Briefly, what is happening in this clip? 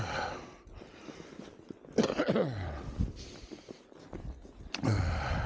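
A man breathing hard.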